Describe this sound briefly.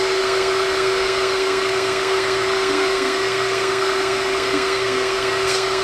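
Creality Ender-2 Pro 3D printer printing PLA with its fans at full speed: a steady whir with a steady whine.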